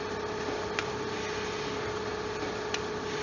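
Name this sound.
adhesive machine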